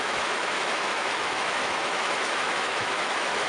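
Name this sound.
rain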